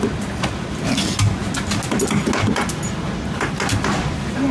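A briard's claws clicking and tapping on a hard countertop in irregular clusters of quick taps, about a second in, again around two to three seconds in, and near four seconds in.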